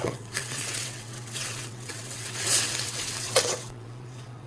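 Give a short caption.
Plastic bag crinkling in several rustling bursts as a portable clip-on fan is unwrapped.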